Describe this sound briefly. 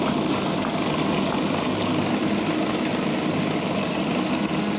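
Electric kitchen blender running with a steady motor whir.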